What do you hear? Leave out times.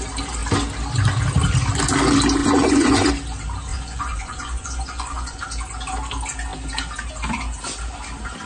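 A toilet flushing.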